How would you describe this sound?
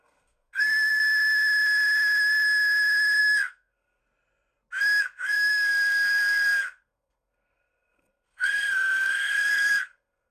Sound effects > Objects / House appliances
WHSTMech-Blue Snowball Microphone, CU Steam Train Whistle, Acme Windmaster Nicholas Judy TDC
A steam train whistle. Simulated using an Acme Windmaster.
train, Blue-brand, acme-windmaster